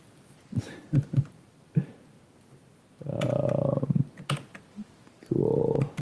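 Computer keyboard keys tapped in a few scattered clicks while a coding typo is fixed, with a short wordless voice sound about three seconds in and a spoken 'cool' near the end.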